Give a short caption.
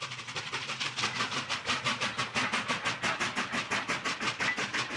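QJ-class 2-10-2 steam locomotive passing close by while working hard, its exhaust beating in a rapid, even rhythm.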